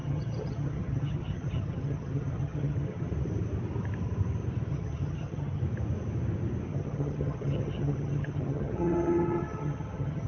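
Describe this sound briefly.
Steady high-pitched chorus of crickets over a low steady rumble.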